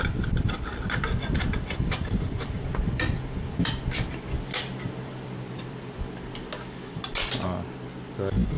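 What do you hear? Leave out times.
Tip of a metal spoon pressed and worked around the rim of a tin can lid to cut it open: irregular metallic scraping and sharp clicks as the spoon bites into the thin lid.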